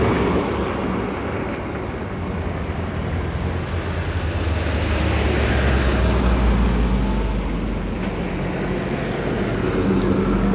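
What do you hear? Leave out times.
Night road traffic: vehicles pass one after another, each swelling and fading.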